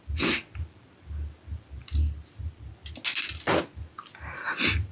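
Sniffing and breathing from a tearful woman close to a phone microphone. About three seconds in there is a short burst of clicks and rustling as her hand moves near the phone.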